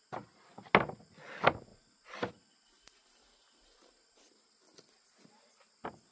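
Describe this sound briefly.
Sawn wooden planks being laid down onto a stack of boards: a series of about ten separate wooden knocks and clatters at irregular intervals.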